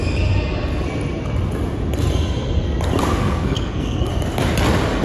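Reverberant sports-hall hubbub during badminton play: sharp racket strikes on shuttlecocks, several close together in the last second or so, with short sneaker squeaks on the wooden court floor over a steady low rumble of the hall.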